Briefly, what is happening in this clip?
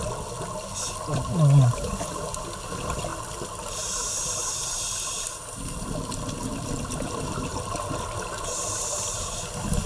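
Scuba diver breathing through a regulator underwater.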